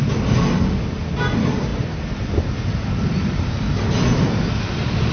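Electric passenger train rolling slowly over the railway bridge, a steady low rumble with a few brief higher-pitched moments, the loudest about one and a half seconds in.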